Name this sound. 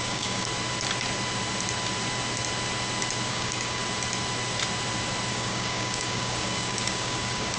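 computer mouse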